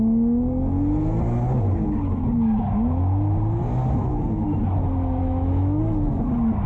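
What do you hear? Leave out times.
Drift car's engine at high revs, its pitch repeatedly climbing under throttle and dropping off, over a steady rushing noise.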